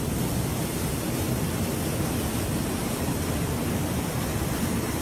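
Steady rushing of water from a waterfall that is mostly frozen over, still flowing under and through the ice into an open pool. The noise is even and unbroken.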